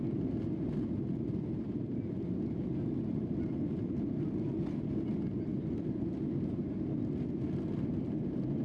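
Steady engine and airflow noise inside the cabin of a Boeing 737-800 jet airliner, an even rumble heavy in the low range that holds at the same level throughout.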